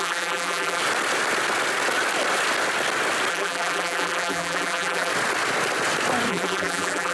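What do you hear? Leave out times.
Audience applauding steadily at the close of a talk.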